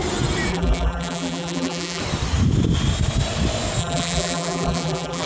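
Parrot AR.Drone quadcopter's electric rotors whirring in flight, with a high motor whine that grows clearer about half a second in. Low buffeting on the microphone, loudest about two and a half seconds in.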